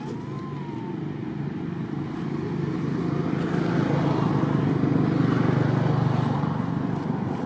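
A motor vehicle passes by, its engine and road noise growing louder to a peak about five to six seconds in, then easing off. Early on there is one short call that rises and falls in pitch.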